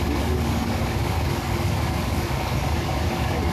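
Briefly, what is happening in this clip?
An engine running steadily at idle: a constant low rumble with a faint steady hum above it.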